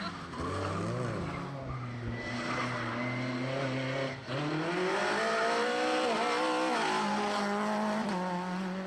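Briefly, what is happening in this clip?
Rally cars, among them a Peugeot 207 and a Porsche 911 GT3, passing one after another on a tarmac stage, engines revving hard, rising in pitch and dropping again over and over through gear changes and braking.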